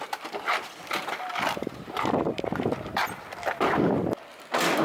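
Scuffling and handling noise around a pickup truck's open doors, with several sharp knocks and thuds.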